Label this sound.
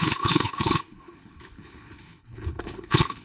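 paintball gun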